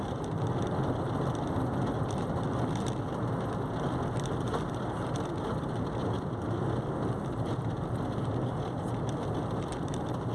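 Car driving at speed on a paved highway: a steady hum of tyres and engine heard from inside the cabin.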